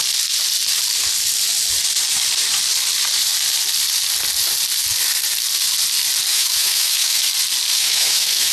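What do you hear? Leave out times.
Thin streams and spray of a small waterfall falling and pattering onto a mossy rock face.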